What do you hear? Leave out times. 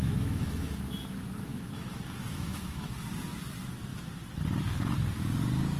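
Motorcycle engines in a slow-moving column, revving up and falling back several times, the pitch rising and dropping with each blip of the throttle.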